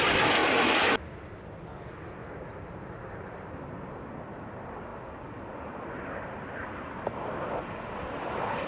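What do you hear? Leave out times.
Snowbirds CT-114 Tutor jets flying past, the steady rushing noise of their turbojet engines swelling and fading. The noise starts and stops abruptly several times.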